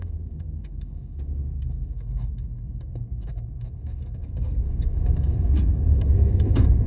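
Low road and engine rumble heard from inside a moving vehicle's cabin, with scattered light clicks and rattles. The rumble grows louder about four seconds in.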